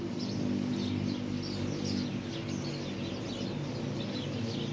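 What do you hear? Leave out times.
A large feeding flock of common starlings chattering, with dense overlapping chirps and calls throughout.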